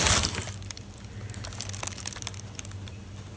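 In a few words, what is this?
plastic bag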